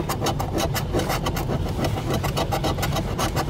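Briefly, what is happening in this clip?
Scratch-off lottery ticket being scratched with a small handheld scratcher tool.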